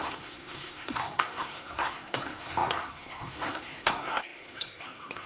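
Metal slotted spatula stirring and scraping chana dal, urad dal and dry red chillies as they fry in hot oil in a kadai, with steady sizzling and sharper scrapes against the pan about once a second. The lentils are being browned in the oil for the tempering.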